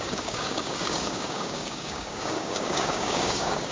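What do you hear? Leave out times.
Wind rushing over an Insta360 X3 action camera's microphone while sliding downhill, mixed with the hiss and scrape of sliding over hard, chopped-up snow. The noise swells and eases in several surges.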